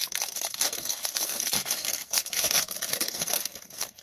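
A foil trading-card pack wrapper being torn open and crinkled in gloved hands, with the cards slid out of it. The dense crinkling eases off about three and a half seconds in, leaving a few light clicks.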